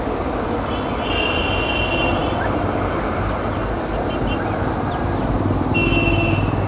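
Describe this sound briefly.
Steady, high-pitched chorus of insects, crickets or similar, pulsing without a break over a low background rumble.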